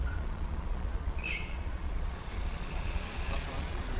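Steady low rumble of street traffic, with a short high squeak about one and a half seconds in.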